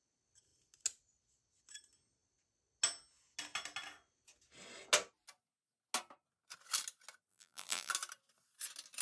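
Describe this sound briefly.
Metal camping cookware being handled: a steel grill plate and a stainless wire grill grate taken out of and set onto a metal lunch box, with clinks, scrapes and rattles in bursts.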